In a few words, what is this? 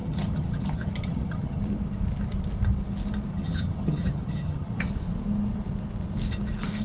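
cake spatula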